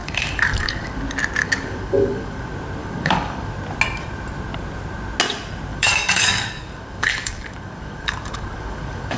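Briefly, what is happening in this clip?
Two eggs being cracked into a bowl: a handful of separate sharp knocks and clinks against the bowl and a steel ladle.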